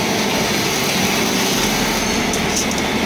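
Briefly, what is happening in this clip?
Steady low hum of workshop machinery.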